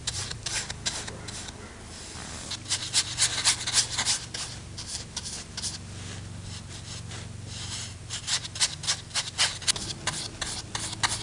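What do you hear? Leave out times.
Paintbrush loaded with poster paint stroking back and forth across hot-pressed watercolour paper: a steady run of soft, scratchy brushing strokes. A low hum sits underneath for the first two-thirds and stops, just after a single low thump.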